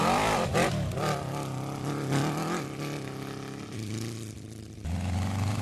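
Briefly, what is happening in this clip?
Off-road buggy's Honda CBR1000RR inline-four superbike engine revving hard, its pitch climbing and dropping away several times.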